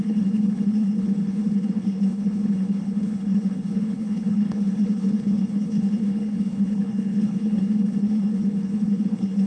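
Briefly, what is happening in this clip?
A steady low hum with a faint thin high whine above it, the ambient drone of a spacecraft interior in a film soundtrack; it holds unchanged throughout.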